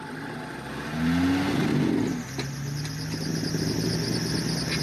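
Off-road trophy prototype buggy's engine revving up about one and a half seconds in, then running steadily, as the stuck buggy tries to climb out of a mud pit; one wheel is not turning, which an onlooker puts down to the lack of differential locks.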